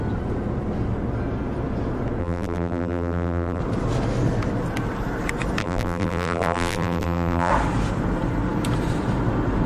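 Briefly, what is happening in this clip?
Steady road and engine noise inside a moving car's cabin.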